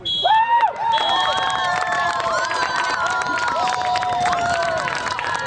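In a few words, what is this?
crowd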